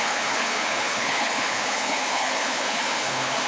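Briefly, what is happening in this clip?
Handheld hair dryer blowing a steady stream of air.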